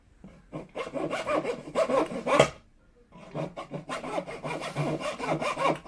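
Small handsaw cutting through a thin wooden stick in quick back-and-forth strokes. The sawing starts about half a second in and stops briefly about halfway through before going on.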